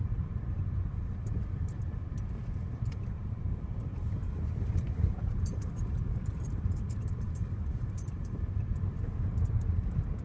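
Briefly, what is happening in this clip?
Car driving slowly over a gravel and dirt track, heard from inside the cabin: a steady low rumble of engine and tyres.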